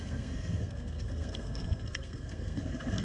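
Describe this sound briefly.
Underwater sound picked up through a camera housing: a steady low rumble with the faint drone of a boat's engine.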